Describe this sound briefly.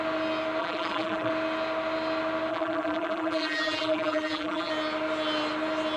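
Electric motor running at a steady hum, driving a rotary cutter that carves a wooden bowl blank.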